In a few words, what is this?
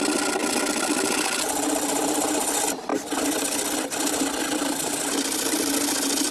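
drill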